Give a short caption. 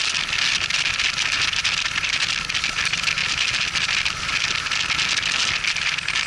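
Motorcycle riding at road speed: a steady rush of wind over the microphone.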